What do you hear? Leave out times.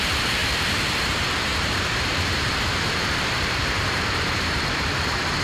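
Aerojet Rocketdyne RS-25 liquid-hydrogen/liquid-oxygen rocket engine running steadily in a long hot-fire test. It makes a loud, even roar that does not let up, with a thin high whistle held on top.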